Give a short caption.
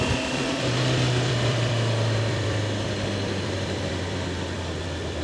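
2021 Honda CBR650R's inline-four engine on the move.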